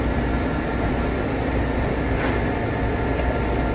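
Steady hum and hiss of commercial kitchen ventilation.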